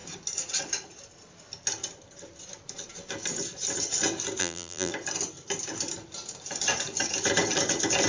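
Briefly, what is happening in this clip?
Thin wire scraping, clicking and rattling against a washbasin's metal pop-up drain as it is worked up and down to clear a clog.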